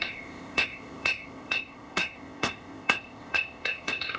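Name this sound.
hammer on anvil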